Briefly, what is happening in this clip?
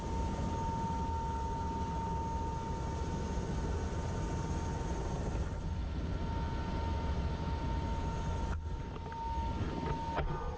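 Helicopter turbine engine and rotor running, heard inside the cabin: a loud, steady low rumble with a high whine.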